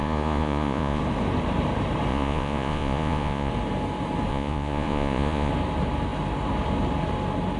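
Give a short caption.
Mobile wood chipper running continuously, chipping logs fed in by conveyor and blowing the chips out of its spout onto a pile.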